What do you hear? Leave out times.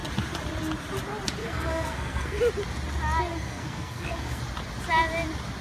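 Children's voices, indistinct calls and chatter at a distance.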